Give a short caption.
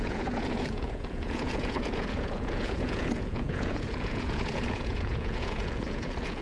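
Mountain bike descending a dirt forest trail at speed: wind buffeting the action camera's microphone over the tyres rolling on dirt, with frequent knocks from the bike over bumps.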